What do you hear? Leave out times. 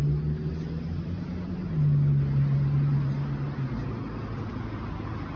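Road vehicle passing.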